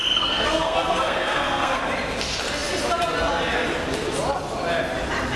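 Indistinct voices and shouts from spectators and corners, echoing in a large sports hall, over a steady background din as a boxing bout gets under way.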